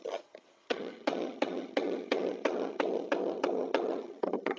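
Snap-on batten being tapped down over the seam of a metal roofing panel: about a dozen quick strikes, roughly three a second, each with a short metallic ring.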